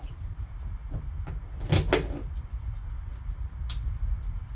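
Gloved hands handling and opening a cardboard trading-card box: soft scuffs and a few taps, the clearest about two seconds in and a sharp click near the end, over a low steady hum.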